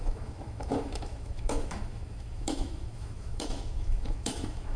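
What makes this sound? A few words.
circuit breaker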